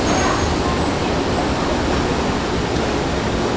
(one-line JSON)
{"title": "Helicopter vs. Frank Gehry, Seattle, WA, USA - Helicopter/EMP Museum", "date": "2013-08-12 15:37:00", "description": "Recorded within the semi-cavernous entrance to the EMP Museum. Neat things happening as the sound of a passing helicopter filled the weird space.\nSony PCM-D50", "latitude": "47.62", "longitude": "-122.35", "altitude": "43", "timezone": "America/Los_Angeles"}